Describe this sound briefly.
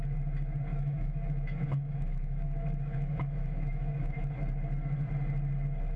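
Tractor towing a row-crop lister bar through a field, with a steady, unchanging low drone from the engine and rumble from the implement.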